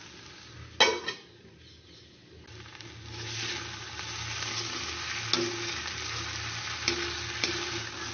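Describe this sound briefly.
Okra sizzling as it stir-fries in an iron kadai, with a steel spatula scraping and clinking against the pan now and then.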